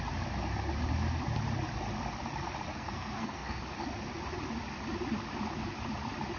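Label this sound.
stream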